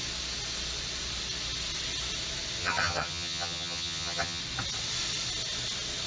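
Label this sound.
metal clink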